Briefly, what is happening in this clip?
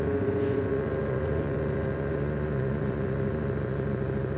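Cummins ISC six-cylinder diesel of a 1999 Nova Bus RTS transit bus, heard on board.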